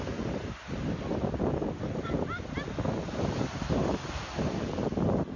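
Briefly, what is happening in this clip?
Wind buffeting the microphone over small surf waves washing onto a sandy beach.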